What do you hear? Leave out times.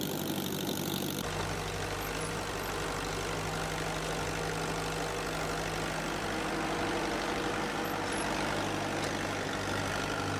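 Fiat 352C Montagna crawler tractor's four-cylinder 1900 cc diesel engine running steadily as the tractor is driven.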